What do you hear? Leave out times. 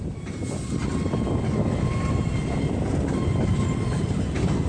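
Freight train of open-top gondola cars rolling past.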